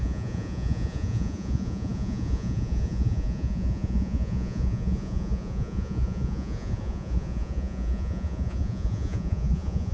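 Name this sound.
rumble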